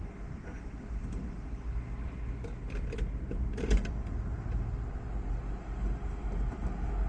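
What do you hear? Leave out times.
Fiat 124 Spider Abarth's 1.4-litre turbo four-cylinder idling with a steady low rumble.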